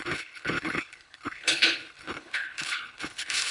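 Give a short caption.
A can of Coca-Cola being opened.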